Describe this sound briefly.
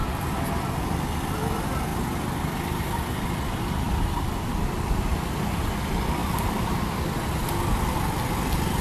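Vespa Primavera scooter engine running steadily as the scooter is ridden at walking pace, held on the throttle against the rear brake.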